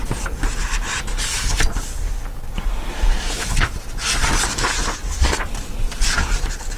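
Paper pages of a thick dictionary being leafed through by hand: a series of irregular rustles and flicks as page after page is turned.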